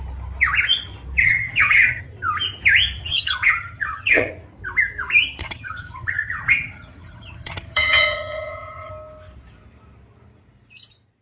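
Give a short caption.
Caged pitohui ('cucak emas Papua') singing loudly in a fast, unbroken run of short, sharp, chattering notes.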